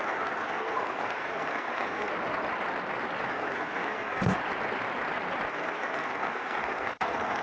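Steady outdoor hiss, with one sharp thud of a football being kicked about four seconds in.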